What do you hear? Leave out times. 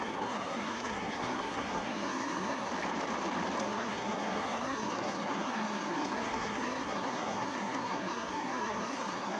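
Steady hiss of rain and wet-road tyre noise heard inside a moving car, even and unchanging.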